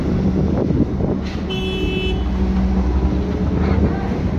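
Heavy construction machinery engines running with a steady low drone, and a short, high horn toot about two seconds in.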